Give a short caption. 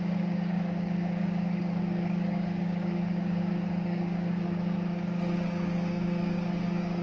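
Microwave oven running with a steady electrical hum.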